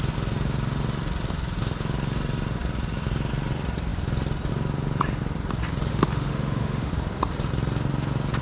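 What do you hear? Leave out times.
Tennis ball struck by rackets during a rally.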